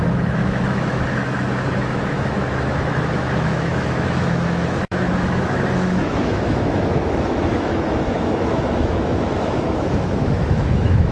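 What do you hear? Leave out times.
Diesel trucks and earthmoving machinery running.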